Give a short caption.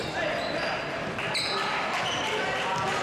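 Basketball bouncing on a hardwood gym floor during play, under constant overlapping voices of players and spectators calling out, all echoing in a large gymnasium.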